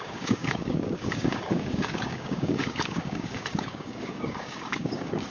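Wind buffeting the microphone with rain, and irregular sloshing from wading through ankle-deep water in a flooded rice paddy.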